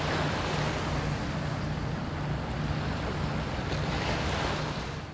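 Low, steady drone of a passing inland motor cargo ship's diesel engine under a rush of wind on the microphone and river water; the sound cuts off suddenly near the end.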